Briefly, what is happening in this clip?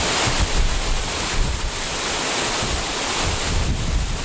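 Irrigation water spilling through the notches of a concrete diversion weir into the canal below, a steady rushing of falling water.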